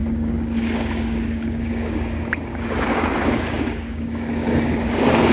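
Small waves breaking and washing on the shore in slow swells, the largest building near the end, over a steady low hum.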